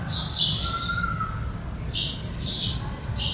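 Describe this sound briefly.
Small birds giving quick series of short, high chirps.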